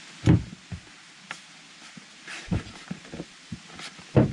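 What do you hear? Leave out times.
Knocks and thumps as a Webasto heater unit is handled and pressed down into holes cut in a van's floor.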